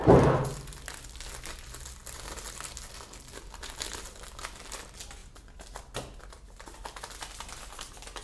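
Small packets of vanilla sugar being torn open and crinkled in the hands: a steady fine crackle of packaging that runs on for several seconds.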